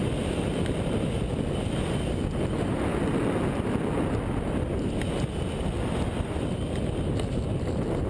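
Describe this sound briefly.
Airflow rushing over the microphone of a hang glider on final approach.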